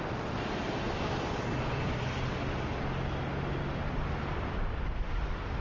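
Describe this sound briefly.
Boeing 737-800's CFM56-7B turbofan engines running at taxi power as the airliner rolls past, a steady jet noise with a low hum beneath it.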